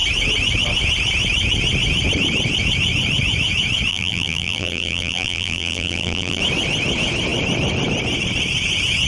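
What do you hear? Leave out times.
Long-range acoustic device (LRAD) sounding a loud, high-pitched beeping tone in rapid, even pulses that hardly break. It is an acoustic deterrent aimed at the ship's crew, meant to annoy and disable them.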